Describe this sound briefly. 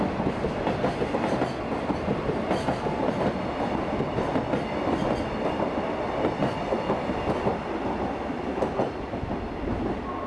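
JR Freight container train, headed by an electric locomotive, passing at speed.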